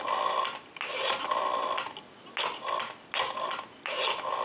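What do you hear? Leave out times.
Western Electric Spacesaver telephone's rotary dial being dialled, digit after digit. The finger wheel is pulled round and let go each time, and it clicks in runs as it spins back.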